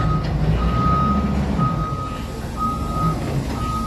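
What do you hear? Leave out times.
Caterpillar 966M wheel loader's reverse alarm beeping steadily as it backs off a lowboy trailer, over its diesel engine running.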